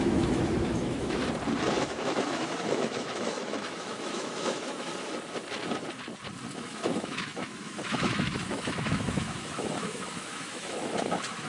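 Strong wind buffeting the microphone on a sailing yacht under way, a heavy rumble at first that eases after a couple of seconds. Water rushes and splashes along the hull in irregular surges.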